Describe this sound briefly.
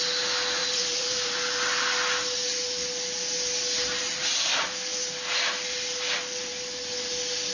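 Barber's hair-vacuum hose running with a steady hum and hiss as it sucks cut hair off the head.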